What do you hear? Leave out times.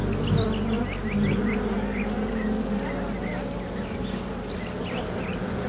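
European honey bees buzzing around their hive, a steady hum, with short high bird chirps scattered over it.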